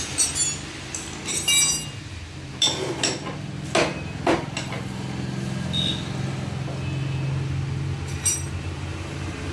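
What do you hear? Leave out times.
Metal hand tools clinking and knocking on a motorcycle's front wheel and axle as the wheel is taken off.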